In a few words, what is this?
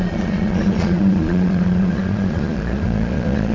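bus engine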